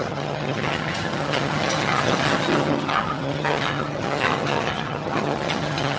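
Hydraulic demolition excavator's diesel engine running steadily while its demolition tongs break up concrete and masonry, with an irregular run of knocks, crunches and clattering debris.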